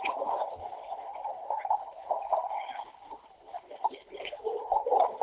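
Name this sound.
water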